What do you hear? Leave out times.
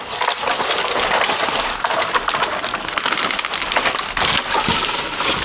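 Dry dead wood and forest brush crackling and snapping, an irregular run of sharp cracks over crunching, as a fallen tree is pulled free and handled.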